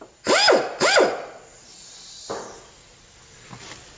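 Small handheld rotary tool blipped twice in quick succession, each burst a high whine that spins up and winds back down, as it cuts into the worn axle bushing of a Ford 6F35 transmission to weaken it for removal. A quieter stretch follows, with a single knock.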